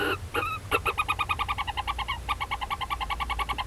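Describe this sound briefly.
Barn owl pair calling to each other over a prey delivery from the male, in repeated calls broken by short gaps.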